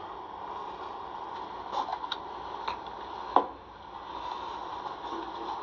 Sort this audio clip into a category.
Sound effects > Human sounds and actions